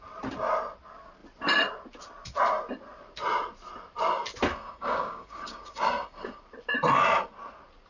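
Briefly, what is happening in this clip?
A man panting hard from exertion.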